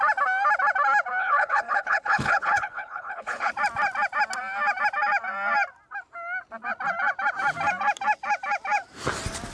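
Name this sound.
goose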